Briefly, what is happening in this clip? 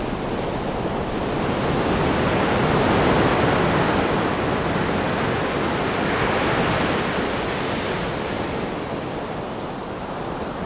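Ocean surf.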